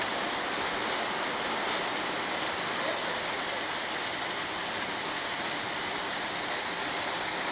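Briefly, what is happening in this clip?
Abrasive cloth slitting machine running, its rotary knives slitting a roll of abrasive cloth into narrow strips.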